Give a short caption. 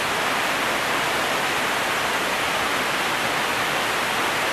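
Water pouring into a canal lock chamber: a steady, unbroken rush.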